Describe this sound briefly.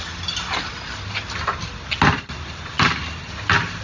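Basketball bouncing on the ground and hitting the backboard and rim during shots. About a dozen sharp thuds come at uneven intervals.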